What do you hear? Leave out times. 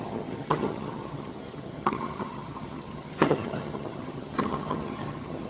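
Tennis rally.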